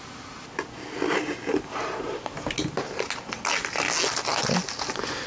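Clear plastic film being peeled by hand off a cardboard product box, crinkling and crackling irregularly after a quiet first second.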